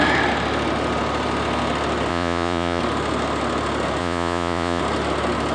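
Nordyne heat pump outdoor unit running steadily in cooling mode, its compressor and condenser fan giving a constant hum.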